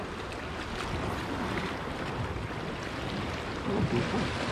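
Steady wash of the sea lapping against shoreline rocks, an even hiss with no distinct splashes.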